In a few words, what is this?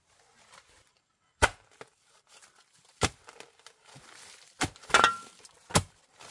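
chopping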